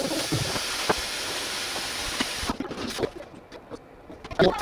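A steady hiss that stops abruptly about two and a half seconds in, followed by a few soft clicks and knocks.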